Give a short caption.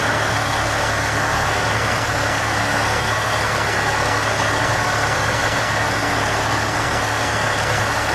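JR East KiHa 110 series diesel railcar standing with its diesel engine idling: a steady low hum.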